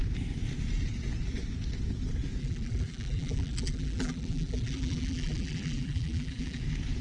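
Mountain bike tyres rolling over a dirt and gravel trail, a steady crunching hiss, with a couple of sharp clicks or rattles from the bike about four seconds in.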